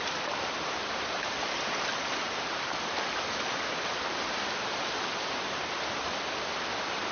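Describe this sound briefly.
Steady rush of a fast, shallow river running over rocks and riffles.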